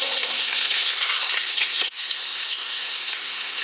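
Potatoes frying in hot oil in a kadai: a steady sizzle with a lot of fine crackling, briefly dipping about two seconds in.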